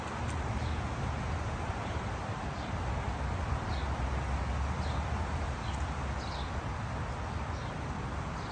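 Outdoor ambience: a steady low rumble with faint, short bird chirps repeating about once a second.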